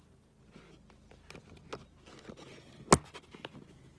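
Handling noise as a camera that won't stay upright is fumbled with and repositioned: scattered small clicks and scrapes, with one sharp knock about three seconds in.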